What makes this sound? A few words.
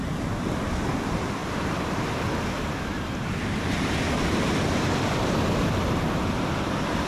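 ocean waves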